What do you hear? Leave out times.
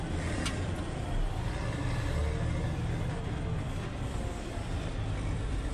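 Caterpillar 120K motor grader's diesel engine running steadily, heard from inside the cab.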